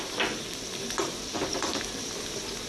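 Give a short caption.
Raisins frying in ghee in a nonstick pan: a faint, steady sizzle as they are stirred with a steel spoon.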